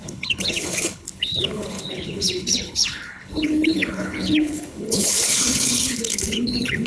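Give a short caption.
Domestic hens clucking faintly, with many short high chirps throughout, as the hens feed among pigeons.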